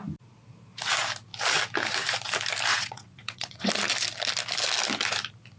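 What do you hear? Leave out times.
Close-miked paper sandwich wrapper crinkling and rustling loudly in long bursts as it is unwrapped.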